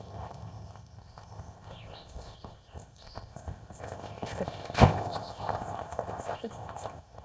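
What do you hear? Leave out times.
Footsteps on dry leaf litter and sticks.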